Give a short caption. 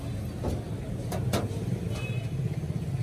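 Busy street ambience: a steady low rumble of traffic with indistinct voices, and now and then the short ringing clink of steel spoons and plates being handled.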